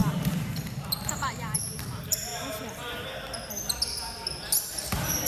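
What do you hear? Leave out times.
Basketball game in a large gym hall: sneakers squeaking on the hardwood court.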